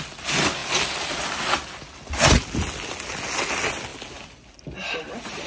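Tape and plastic shrink wrap being ripped and crinkled by hand as a heavily wrapped present is pulled open, in uneven bursts, with a heavier thump about two and a half seconds in.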